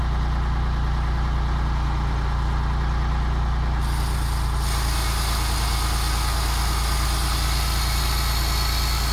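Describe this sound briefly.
Tractor engine running steadily under a homemade firewood saw with a chainsaw-type bar.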